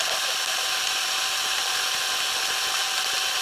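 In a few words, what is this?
insects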